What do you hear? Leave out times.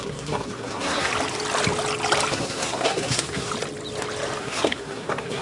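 Steady low mechanical hum with a constant tone, like a motor running at a distance.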